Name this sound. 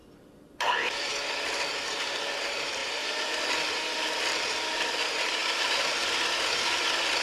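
hand mixer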